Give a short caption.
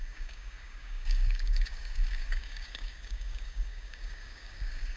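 Wind buffeting the microphone in an uneven low rumble, with the scrape and occasional click of loose slate scree and stones shifting underfoot during a steep descent.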